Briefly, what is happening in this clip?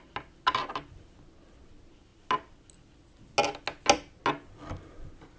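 Thin metal double-pointed knitting needles clicking against each other while a row of sock-heel stitches is purled, in two quick irregular clusters with a single click between them.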